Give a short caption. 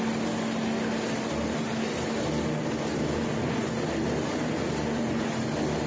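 4-foot veneer peeling line running while it peels logs: electric motors and a chain log conveyor give a loud, steady mechanical noise with a constant hum.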